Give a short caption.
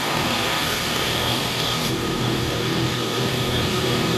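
A few light knocks.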